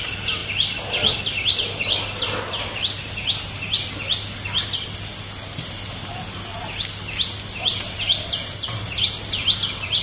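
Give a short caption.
Insects droning steadily at a high pitch, with a long run of rapid, repeated chirps laid over the drone.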